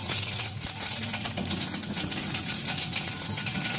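Cumin and mustard seeds crackling and sizzling in hot oil in an iron kadhai: a steady frying hiss dotted with many small pops. This is the tempering (phodni), the sign that the oil is hot enough and the cumin has crackled well.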